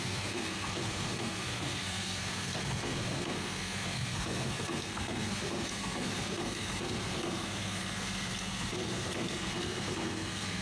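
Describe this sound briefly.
Vibratory bowl feeder running: a steady electromagnetic hum with a dense metallic rattle of small metal parts shaking and sliding along the bowl's spiral track, broken by frequent short clacks.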